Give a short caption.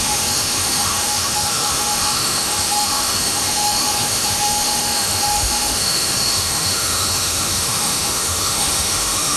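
Small servo motors of a UBTECH kit robot running, a steady mechanical whir with several held whining tones and no clear stops or starts.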